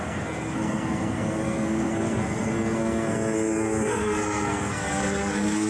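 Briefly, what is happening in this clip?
Eachine E180 RC helicopter's dual brushless direct-drive motors and rotors whining overhead during loops.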